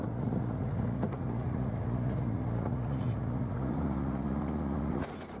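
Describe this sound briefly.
Mini excavator's diesel engine running steadily as the bucket digs.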